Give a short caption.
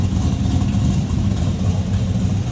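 1977 Chevrolet C10's small-block V8 idling steadily through new headers and Flowmaster Hushpower HP-2 mufflers, heard at the tailpipe: a loud, nice and lumpy idle.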